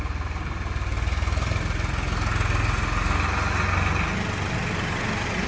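Farmtrac 60 tractor's three-cylinder diesel engine running as the tractor drives in at low speed, the engine sound getting louder about half a second in and again near the end.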